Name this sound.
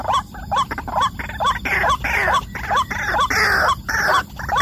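waterhen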